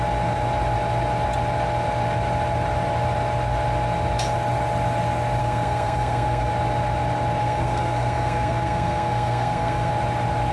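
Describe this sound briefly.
Steady machinery drone with several held humming tones, from equipment running in a ship's machinery space. A few faint metallic clicks come from brass valve fittings on a refrigeration compressor being handled.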